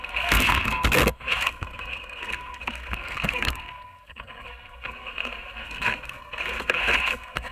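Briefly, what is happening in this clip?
A bike riding over a bumpy forest dirt trail.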